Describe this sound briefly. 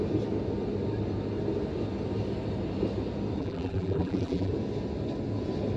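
Street tram running along its rails, a steady rumble with a faint steady whine over it.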